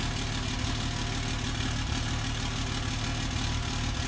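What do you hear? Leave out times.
A 2005 Dodge Ram's 5.9 Cummins inline-six turbo diesel idling steadily, just after being started.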